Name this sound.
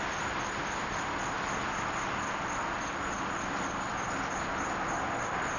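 chirping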